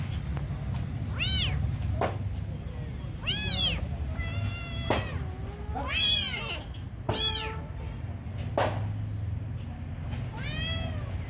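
Kittens mewing: about five short, high mews that rise and fall in pitch, spaced a second or two apart. Several sharp clicks in between stand out as the loudest sounds, over a steady low rumble.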